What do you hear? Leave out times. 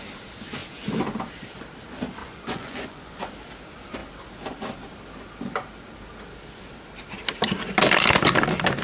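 Handling noises.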